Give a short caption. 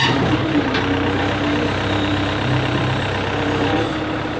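Diesel engine of a Sunward SWE80E9 crawler excavator running steadily with a slightly wavering hum while its boom and bucket swing.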